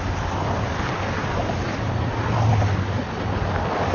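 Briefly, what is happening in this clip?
Road Zipper barrier transfer machine's engine droning steadily as it moves along the lane barrier, with passing car traffic.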